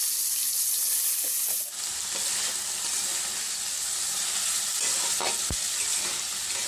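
Paneer cubes frying in hot refined vegetable oil in a metal kadai, a steady sizzle that turns softer about two seconds in. A little past halfway a metal spatula stirring them scrapes and clinks against the pan a few times.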